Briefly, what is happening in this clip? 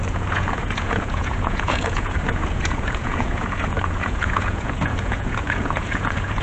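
Wild boar and their piglets feeding on the ground: a dense, irregular crackle of crunching, chewing and rooting clicks, over a low steady hum.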